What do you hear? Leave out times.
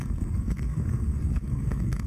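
Loud low rumble of wind buffeting a boot-mounted action camera's microphone while skiing fast downhill, with skis hissing and scraping over firm snow and occasional sharper edge scrapes.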